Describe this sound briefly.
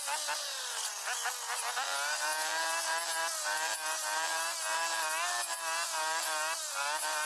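Dolmar MS 3202 petrol brush cutter running while cutting tall dry grass.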